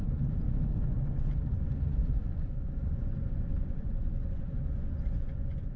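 A vehicle driving along a cracked paved road: a loud, low, steady rumble of tyre and wind noise. A faint steady whine joins about a third of the way in.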